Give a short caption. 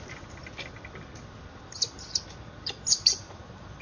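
Infant macaque giving short, very high squeaking chirps in irregular clusters.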